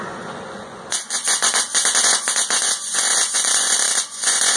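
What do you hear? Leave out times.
Stick-welding arc crackling as a steel pipe is welded onto angle iron.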